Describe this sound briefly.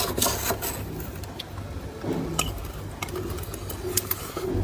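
Thick freezer frost being scraped, with irregular crunching and scratching strokes as the ice breaks away.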